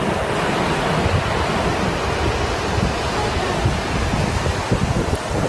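Ocean surf washing over shallow sand, an even rushing noise, with wind buffeting the microphone in irregular low thumps that grow more frequent in the second half.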